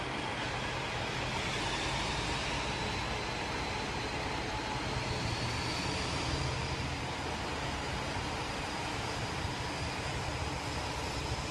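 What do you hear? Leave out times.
British Rail Class 47 diesel locomotive, with its Sulzer V12 engine, hauling a train away from a standstill, heard from a carriage window. A steady low diesel drone and rolling wheel-and-rail noise run under a thin whine that climbs steadily in pitch as the train gathers speed.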